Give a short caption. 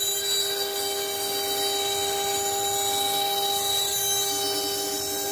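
CNC router spindle running with a steady high whine while its bit routes a groove in a wooden board.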